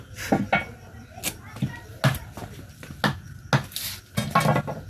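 A hand hammer striking a rubber-lined cast-iron butterfly valve body: about seven sharp knocks, irregularly spaced roughly half a second to a second apart.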